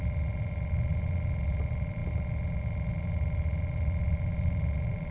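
Steady low rumble with a constant high electrical whine and hum, the background noise picked up by a sewer inspection camera rig's recording.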